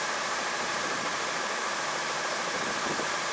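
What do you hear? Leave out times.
Four-row rice combine harvester running steadily while its unloading auger empties grain into a truck: a loud, even engine-and-machinery noise with a few held tones.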